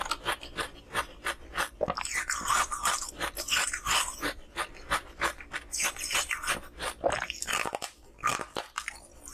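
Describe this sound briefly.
Close-miked crunching and chewing of frost-coated ice discs.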